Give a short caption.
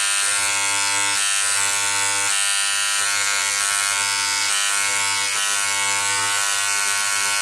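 Air scribe buzzing steadily as its needle chips shale away from a trilobite fossil.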